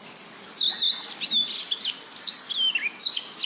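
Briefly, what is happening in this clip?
Songbirds singing in several bursts of rapid high chirps and trills, over a faint steady hiss of meat sizzling as it deep-fries in oil in a cauldron.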